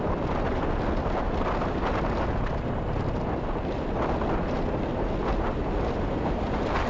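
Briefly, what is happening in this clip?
Wind rushing over the microphone while riding a Honda BeAT scooter, with the scooter's engine and passing traffic running steadily underneath.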